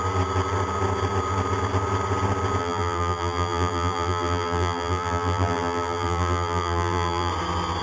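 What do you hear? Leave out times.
DJI Phantom quadcopter's brushless motors and propellers whining steadily, heard from a GoPro mounted on the drone, with wind rumbling on the microphone.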